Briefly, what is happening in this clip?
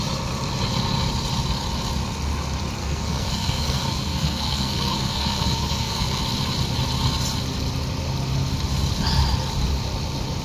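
A steady low hum with a few faint steady tones above it, unchanging throughout.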